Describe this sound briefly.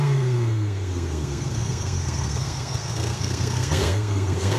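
Dodge Viper RT/10's 8.0-litre V10 revved repeatedly through its side-exit exhaust.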